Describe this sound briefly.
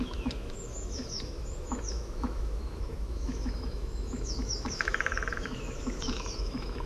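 Small birds calling and singing: many short, high, falling chirps.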